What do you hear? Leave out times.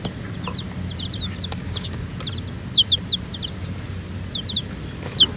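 A brood of newly hatched chicks peeping.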